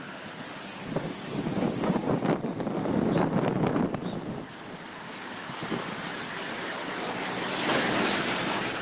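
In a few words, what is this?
wind noise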